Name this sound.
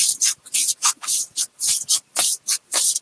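trading cards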